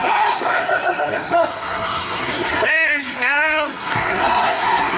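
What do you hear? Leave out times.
Many overlapping shouting voices from coaches and spectators, with scattered knocks and thuds.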